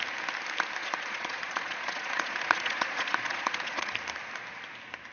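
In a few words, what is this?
applause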